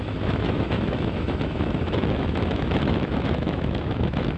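Steady wind rushing over the microphone of a moving motorcycle, with engine and road noise underneath.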